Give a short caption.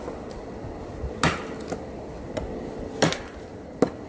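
Bark River Bravo Crusader knife chopping into a dry, dead branch.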